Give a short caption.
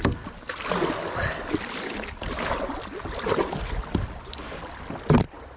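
Kayak being paddled hard: paddle blades splashing in the water in irregular strokes.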